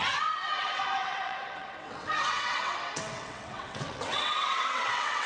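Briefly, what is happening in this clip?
Volleyball rally in a gymnasium: several sharp smacks of the ball being struck, amid shouting and cheering voices that echo in the hall.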